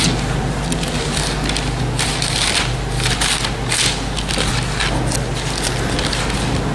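Thin Bible pages being turned and leafed through: a run of short, soft papery rustles and flips, the loudest about three and a half seconds in, as a passage is searched for.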